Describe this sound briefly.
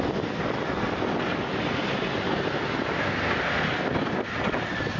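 Case backhoe loader's diesel engine running under load as the backhoe arm digs into the soil.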